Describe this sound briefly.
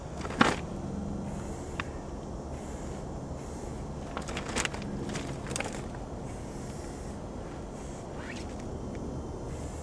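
Aerosol spray paint hissing in short, repeated bursts onto a freight car's side, with scattered clicks and scuffs from the can and shoes on gravel.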